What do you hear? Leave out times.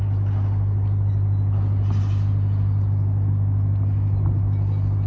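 A steady low mechanical hum, like a running engine or machinery, holding one pitch throughout, with faint scattered clicks above it.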